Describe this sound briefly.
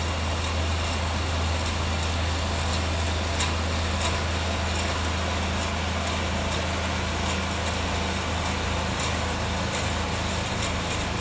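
Steady machinery noise of a tomato processing line, from conveyors and motors.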